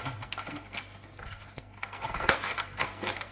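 Irregular light clicks and taps, with a louder knock about two and a half seconds in, from a plastic egg carton and a fork being handled at a stone kitchen counter.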